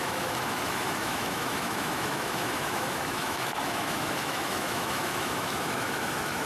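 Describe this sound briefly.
Indoor jet fountain: thin arcing water jets splashing down onto a granite pool, making a steady rushing hiss.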